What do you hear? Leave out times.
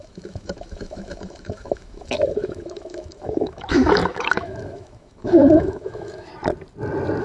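Underwater sound picked up by a camera in a waterproof housing: scattered sharp clicks and knocks with a faint watery hiss.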